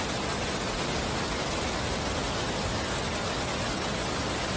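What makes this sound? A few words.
stream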